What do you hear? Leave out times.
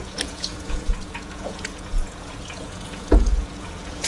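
Water splashing and dripping as a large squid is reeled up and lifted from the sea on a lure, with scattered sharp knocks from the tackle and boat.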